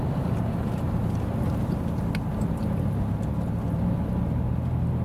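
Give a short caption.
Car engine and road noise heard inside the cabin while driving: a steady low drone.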